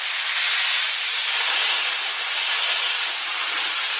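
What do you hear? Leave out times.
Rotary chimney-cleaning brush on flexible rods, spun by a cordless drill inside a steel stove pipe: a steady, even scraping hiss as the bristles scrub soot and creosote off the pipe wall.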